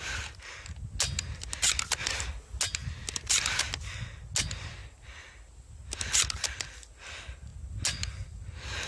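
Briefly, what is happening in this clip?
Airsoft gun shots.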